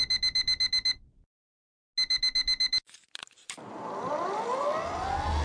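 Phone alarm beeping rapidly in two bursts of about a second each, then a couple of sharp clicks about three and a half seconds in. After the clicks comes the rising whine of a Victory Empulse TT electric motorcycle's motor as it accelerates away.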